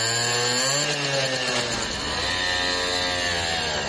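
Simson S51 Enduro moped's single-cylinder two-stroke engine revving. Its pitch climbs in the first second, drops back to a steadier run, and climbs again near the end as the bike pulls away.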